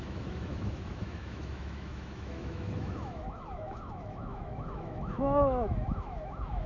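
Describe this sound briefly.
A steady noisy hiss with low rumble.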